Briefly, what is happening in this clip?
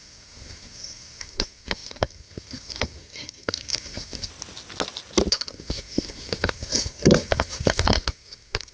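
Handling noise: fabric rustling and rubbing against the phone's microphone as it is moved under a sheet, with many sharp clicks and knocks.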